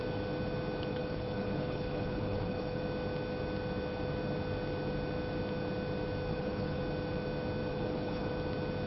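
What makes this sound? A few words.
electrical device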